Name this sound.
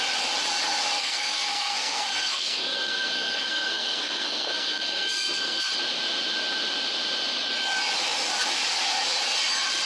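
table saw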